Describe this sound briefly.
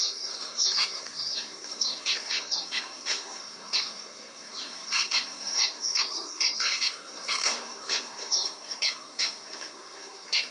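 Zebra finches singing.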